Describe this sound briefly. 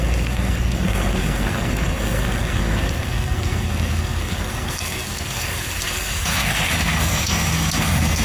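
Vegetables sizzling and being stirred in a pan over a portable gas burner, with a low rumble underneath. The sound cuts abruptly between short takes several times.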